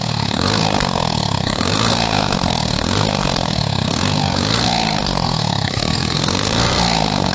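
Pit bike engine running through an exhaust cut off close to the engine, leaving a short, nearly straight-piped open header. The throttle is blipped over and over, the revs rising and falling about once a second.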